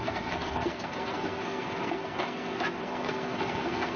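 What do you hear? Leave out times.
Power Curber slipform curb machine running with a steady engine hum whose tones shift a few times.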